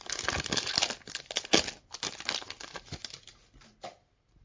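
Foil wrapper of a 2022-23 NBA Optic trading-card pack being torn open and crinkled by hand. The crackling is dense for about two seconds, thins out, and stops about four seconds in.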